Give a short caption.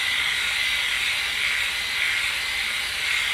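Flawless Legs electric leg shaver running, a steady high-pitched buzz as it is glided over the skin of a leg.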